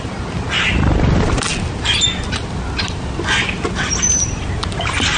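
Wild birds calling: short scratchy notes recurring about once a second, with a brief high whistle partway through. Two sharp clicks and a short low rumble come through as well.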